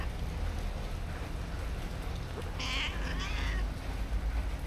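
Cat meowing: a high meow about three seconds in, with the tail of one just at the start and another beginning as it ends. A steady low rumble runs underneath.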